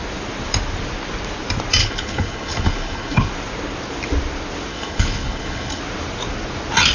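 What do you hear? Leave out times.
Metal serving spoon clinking and scraping against stainless-steel plates and bowls in scattered sharp clicks.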